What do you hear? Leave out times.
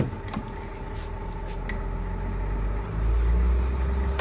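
Metal clips and edge strips of a steel-edged plywood shipping crate being pried loose.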